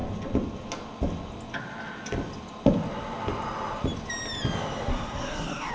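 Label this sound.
door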